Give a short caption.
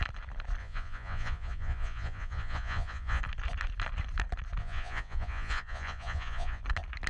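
A small dog trotting on pavement, its harness, metal leash clip and back-mounted action camera rattling and clicking with each stride, over a low rumble of wind on the microphone.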